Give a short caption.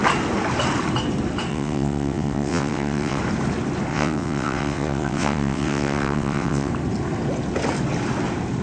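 Wind buffeting the microphone over shoreline water ambience, with scattered small clicks and splashes. Under it runs a low steady drone from the passing bulk carrier.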